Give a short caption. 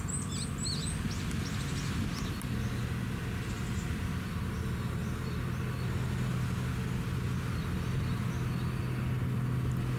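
A steady low machinery drone.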